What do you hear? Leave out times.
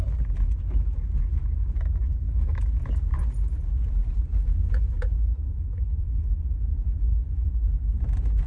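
Steady low rumble of road and engine noise inside a 2003 Buick Regal on air suspension, driving over a rough, patchy road.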